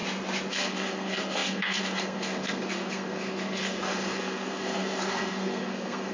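Paintbrush sweeping back and forth across a canvas, spreading acrylic paint in short, irregular scratchy strokes, over a steady low hum.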